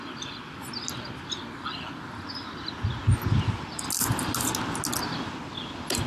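Computer keys and clicks tapping in two short clusters, about three and a half seconds in and again near the end, as a number is typed into a form. A soft low thumping comes a little earlier, over a faint room background.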